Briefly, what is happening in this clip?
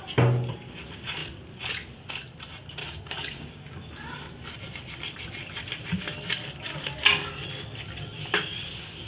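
Raw pork being cut and handled with a kitchen knife over a metal pan, with scattered knocks and clinks of the blade and dishes.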